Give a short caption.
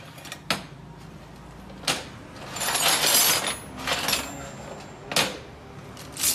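Steel wrenches and hand tools clanking as they are set down one after another on a workshop shelf.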